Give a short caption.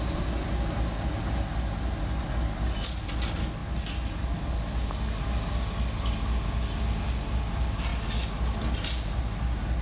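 MAN articulated electric trolley bus driving by, with a steady low rumble and faint steady electric whine tones.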